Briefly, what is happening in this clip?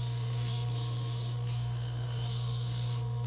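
Dental lab polishing lathe running with a steady hum. The wire and solder edges of a rapid palatal expander appliance are pressed against its pumice-impregnated rubber wheel in short strokes, giving repeated bursts of high grinding hiss as the sharp edges are smoothed.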